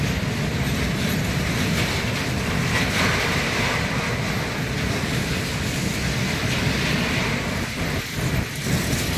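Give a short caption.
Freight train of tank wagons passing close by.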